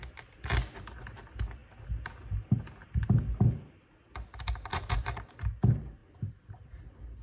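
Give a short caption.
Small metal parts clicking and clattering in irregular clusters as the cap and its bolts are fitted to a BMW VANOS unit and the bolts are threaded in by hand.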